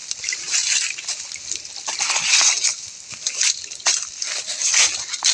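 Water sloshing and dripping off a collapsible mesh fish trap as it is lifted out of a shallow stream pool, with many small, irregular drips and splashes.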